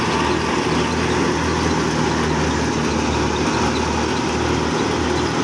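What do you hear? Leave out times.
Stationary wheat thresher running steadily with a continuous low mechanical hum while cut wheat is fed into it.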